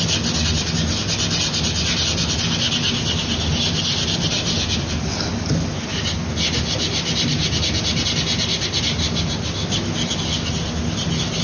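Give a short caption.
Colored pencil scratching on the paper of a coloring book in quick back-and-forth shading strokes.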